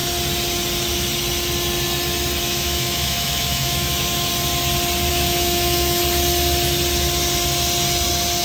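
CNC milling machine cutting an EDM electrode: the spindle's steady high whine over a constant rushing hiss.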